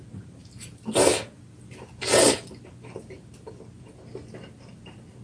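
Cold bibim noodles being slurped, two short, loud slurps about a second apart, with faint small clicks of chopsticks and chewing in between.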